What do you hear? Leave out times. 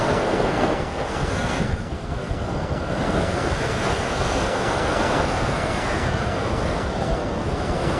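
Loud, steady rush of wind over the microphone of a camera mounted on a hang glider in flight, with a faint whistle that slides up and down in pitch.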